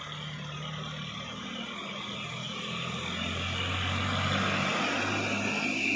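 Diesel dump trucks, a Toyota Dyna and a Hino 300, driving past close by on a narrow climb; their engines grow steadily louder, peaking about four seconds in as they pass.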